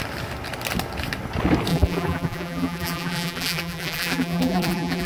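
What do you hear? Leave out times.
Thin clear plastic bags crinkling as small hands handle and fold them around tea bags, in irregular crackles throughout.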